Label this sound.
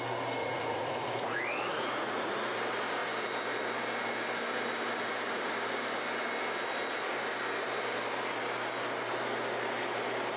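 dust collector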